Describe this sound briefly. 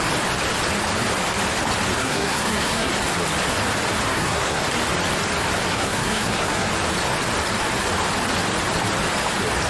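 Steady rain falling, an even, unbroken hiss of drops with no changes.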